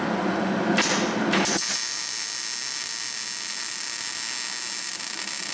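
Welding arc crackling as a nut is welded onto a broken exhaust manifold bolt to extract it: a short burst about half a second in, then one steady run of about four seconds that stops shortly before the end.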